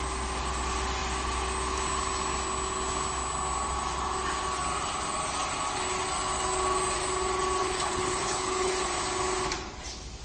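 Steady hum of running workshop machinery with a faint whine, falling away about nine and a half seconds in.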